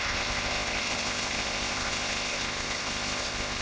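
A steady, low mechanical hum with a fast, even pulse, like a machine running at a constant speed.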